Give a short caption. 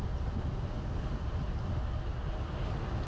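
Wind buffeting the microphone of a camera riding on a moving bicycle: a steady, loud low rumble.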